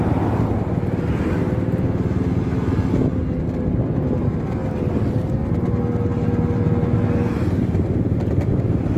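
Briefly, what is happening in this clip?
Motorcycle engine running steadily while riding, with wind rushing over the microphone.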